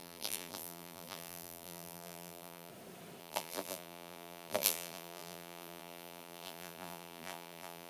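Steady low background hum inside a car cabin, with a few sharp clicks and knocks scattered through it, the loudest a cluster about three to four and a half seconds in.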